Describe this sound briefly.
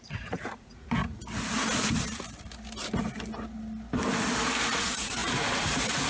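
Dry crushed mustard stalks and pods rustling and crackling in a plastic tote, with irregular knocks and scrapes of the plastic as the tote is handled and tipped.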